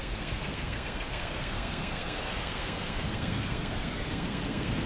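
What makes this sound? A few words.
wind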